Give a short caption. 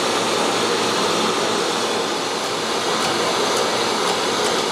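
Hand-held gas blowtorch burning with a steady rushing hiss, its flame heating a steel thrust collar so it expands enough to be pressed onto the shaft.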